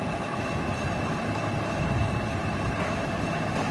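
Steady background hum and hiss, unchanging, with a faint high steady whine above it.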